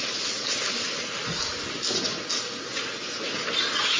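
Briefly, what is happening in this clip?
Steady courtroom room noise with scattered light knocks and rustles.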